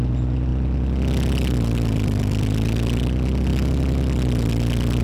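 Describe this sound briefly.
BVP-1 (BMP-1) infantry fighting vehicle's UTD-20 V6 diesel engine running loud and close beneath the deck while the vehicle drives, its pitch rising and falling as the engine speed changes.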